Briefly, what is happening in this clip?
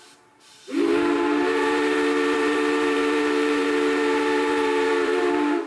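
Brass whistle blown on compressed air, sounding four blasts: long, long, short, long. Each blast is a steady chord of several tones with a hiss of air behind it, and the first swells up from a quieter start.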